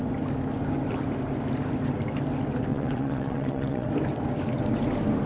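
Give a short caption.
A boat's engine running steadily under a wash of water noise.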